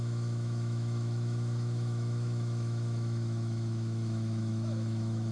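Portable fire pump's engine running steadily at a loud, even pitch while it pumps water to the hose jets.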